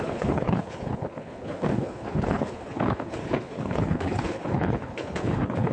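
Gusty wind buffeting the microphone, loud and irregular, with no steady rhythm.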